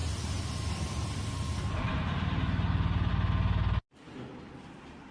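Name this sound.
laminator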